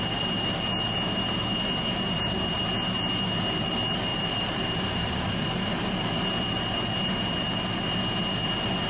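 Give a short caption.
Kitchen range hood extractor fan running: a steady low hum with a thin, constant high whine over it.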